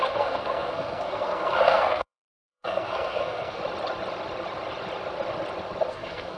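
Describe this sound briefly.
Steady rushing background noise.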